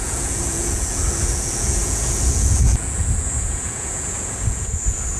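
Steady high-pitched insect buzzing outdoors, with low wind rumble on the microphone. The insect sound drops away suddenly about three seconds in, just after a brief low thump.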